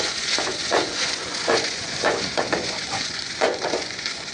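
Fried rice sizzling in a pan as it is stirred with a wooden spatula, with irregular scrapes and knocks of the spatula against the pan. There is one sharper knock about three and a half seconds in.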